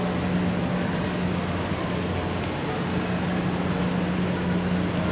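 Steady indoor background noise: an even hiss with a low, constant hum, unchanging throughout.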